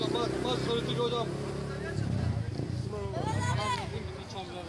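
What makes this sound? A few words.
vehicle engine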